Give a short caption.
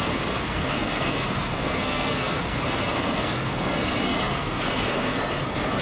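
Container flatcars of a freight train rolling past a level crossing, with steady wheel rumble and clickety-clack over the rail joints, light wheel squeal and the crossing's warning bell ringing.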